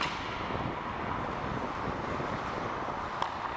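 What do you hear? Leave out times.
Ice hockey play heard from a referee's helmet camera while skating: a steady rush of skate blades and wind on the microphone, broken by a few sharp stick-and-puck clacks.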